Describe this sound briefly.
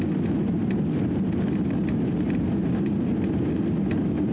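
Cabin noise of an Airbus A340-300 on its takeoff roll: its four CFM56 jet engines at takeoff thrust together with the rumble of the wheels on the runway, a loud, steady, low noise.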